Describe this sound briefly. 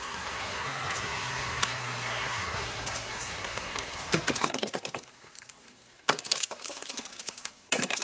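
Live crayfish crawling over one another in a plastic cooler: scattered small sharp clicks and rustles of shells and legs against the plastic, with quiet gaps between them.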